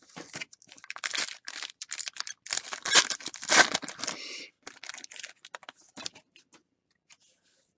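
Foil wrapper of a 2019 Topps Series 1 Silver Pack baseball card pack crinkling and tearing as it is opened by hand, loudest about two and a half to three and a half seconds in, followed by lighter rustles.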